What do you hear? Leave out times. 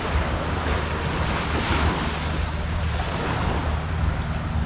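Small ocean waves breaking and washing up the sand in repeated swells, with wind buffeting the microphone as a low rumble underneath.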